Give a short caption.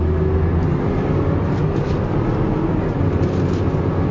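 Dennis Dart SLF single-deck bus heard from inside the saloon: the diesel engine runs steadily at low revs.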